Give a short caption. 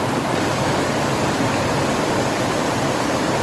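Shallow river running fast over rocks, a steady, even rush of water.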